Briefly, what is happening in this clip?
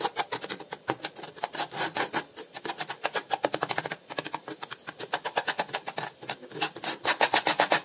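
Metal spoon scraping and stirring damp soil around the bottom of a stainless steel saucepan: rapid repeated gritty strokes, broken by a few short pauses. The soil sample is being dried.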